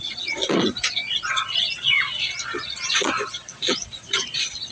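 Knife clicking against a small cutting board while a tomato is sliced: a few sharp, sparse clicks, the loudest about a second in. Faint bird chirps in the background.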